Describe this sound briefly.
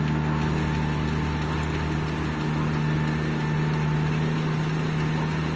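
Riding rice transplanter's small engine running steadily as the machine plants seedlings in a flooded paddy, growing slightly fainter as it moves away.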